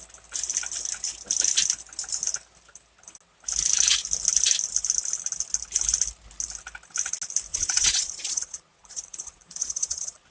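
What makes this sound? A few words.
truck cab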